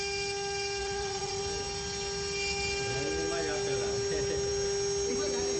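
SIE-6040 CNC engraving machine's spindle running with a steady high whine, a single held tone with overtones, as its fine bit engraves lettering into a soft-metal plate.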